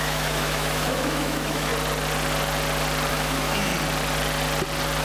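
Loud, steady machine drone: an even noise with a constant low hum under it, like a running motor or engine, dipping briefly about four and a half seconds in.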